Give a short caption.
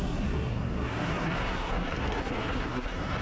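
Diesel truck engine running steadily as it drives.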